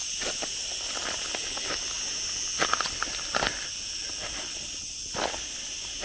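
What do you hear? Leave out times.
Footsteps crunching on dry leaf litter and parched soil, a handful of uneven steps.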